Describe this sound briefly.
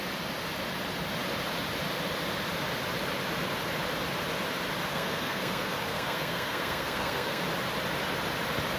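Virginia Hawkins Falls, a multi-tiered waterfall, cascading over rock ledges with a steady, unbroken rush of falling water.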